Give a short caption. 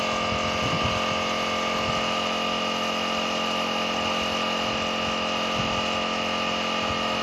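Small portable air compressor running steadily with a constant hum, supplying air to a paint spray gun.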